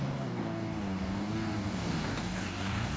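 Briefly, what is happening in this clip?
Sport motorcycle engine revving up and down over and over.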